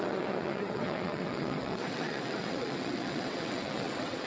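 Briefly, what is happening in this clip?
Steady, loud jet aircraft engine noise.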